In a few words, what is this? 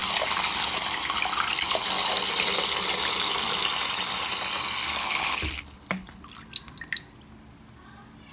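water tap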